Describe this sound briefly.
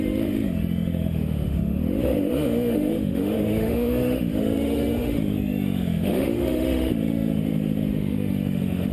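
Motocross bike engine heard from a camera mounted on the bike, revving hard and easing off over and over as the rider goes through the gears around the track.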